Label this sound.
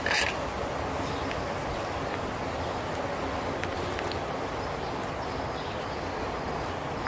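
lizard eating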